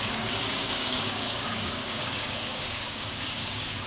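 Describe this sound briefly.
Handheld shower sprayer on a hose running hot water onto a shower floor grate. A few clicks and knocks come first as it is handled.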